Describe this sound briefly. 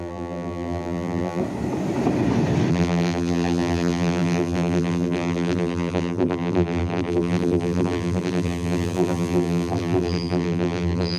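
A passenger train runs past close by on the adjacent track.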